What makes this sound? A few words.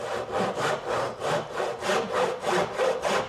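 hand saw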